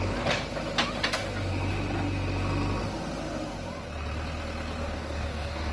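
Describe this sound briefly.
JCB 3DX backhoe loader's diesel engine running steadily.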